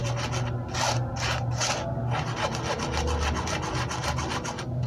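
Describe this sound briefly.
A spoon scraping flour through a mesh sieve, a quick rasping rub of many short strokes.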